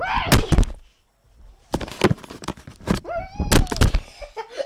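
Cat meowing twice, an arching call near the start and a longer drawn-out one about three seconds in, over loud rubbing and knocking of the camera against the cat's fur.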